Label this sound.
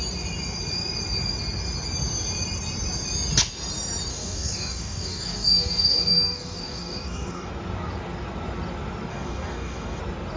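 train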